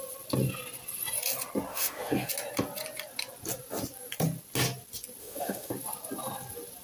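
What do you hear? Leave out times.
Scissors snipping through the yarn fringe of a knitted scarf: a run of faint, irregular snips and clicks, with light handling rustle of the yarn between cuts.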